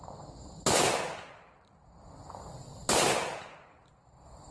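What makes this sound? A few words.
revolver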